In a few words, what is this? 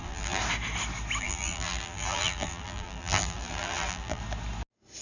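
cat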